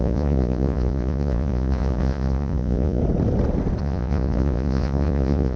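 Wind rushing over the microphone of a camera on a moving motorcycle, with the steady low drone of the Royal Enfield Interceptor 650's parallel-twin engine underneath.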